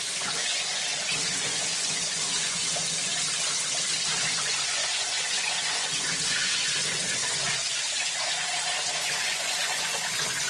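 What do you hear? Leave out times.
Faucet running hard into a plastic utility sink, the water splashing over a vacuum cleaner's plastic dust canister as it is rinsed by hand.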